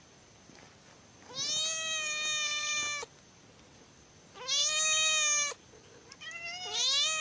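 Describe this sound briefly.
A cat meowing.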